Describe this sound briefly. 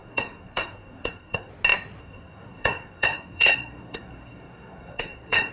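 Blacksmith's hand hammer striking red-hot iron on a steel anvil, bending a bar into a hook.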